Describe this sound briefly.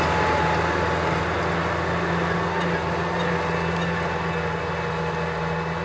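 Kubota M6040SU tractor's diesel engine running steadily under load as it pulls a disc plough through dry field soil. The sound fades slowly as the tractor draws away.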